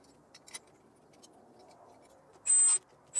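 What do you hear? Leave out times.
Cordless drill/driver spinning the head bolts down into a small Briggs & Stratton engine's cylinder head, snugging them without tightening them fully.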